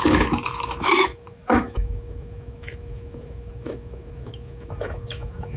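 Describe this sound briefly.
Close-up eating sounds.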